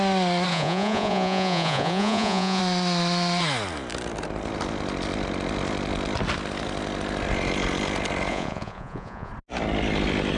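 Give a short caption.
Chainsaw cutting dead, dry oak, its engine revving up and dropping back again and again in bursts.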